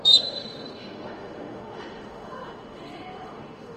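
A sambo referee's whistle gives one short, sharp, high-pitched blast about a quarter second in, ringing briefly in a large hall, signalling the bout to resume. A steady crowd murmur follows.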